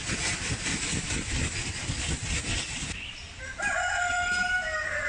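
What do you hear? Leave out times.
Dry loose material poured from a woven plastic sack onto garden soil, a rushing hiss in two long stretches.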